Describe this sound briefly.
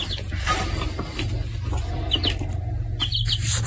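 Young chicks peeping faintly, a few short high cheeps scattered through, over a low steady hum.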